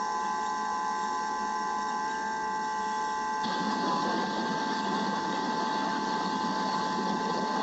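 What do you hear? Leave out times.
Steady electrical whine of the nest camera's audio, several thin high tones over a hiss.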